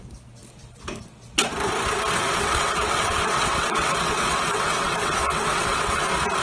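1990 Murray lawn tractor's Briggs & Stratton opposed-twin engine firing up abruptly about one and a half seconds in, then running steadily. It is just coming to life after new spark plugs, a new air filter and a cleaned carburettor.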